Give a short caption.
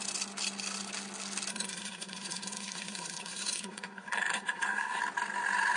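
Cork dust sliding and rustling inside a clear resonance tube as it is tilted, a faint hiss.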